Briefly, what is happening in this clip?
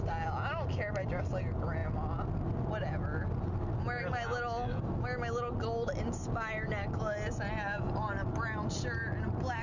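Steady road and engine rumble inside a moving car's cabin, with voices talking over it.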